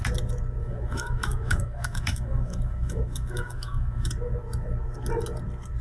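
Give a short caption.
Typing on a computer keyboard: faint, irregular key clicks as a line of code is typed.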